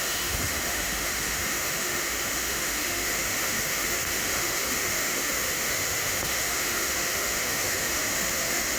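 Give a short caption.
A shallow burn running steadily: a constant rush of flowing water.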